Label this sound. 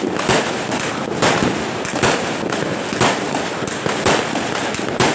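fireworks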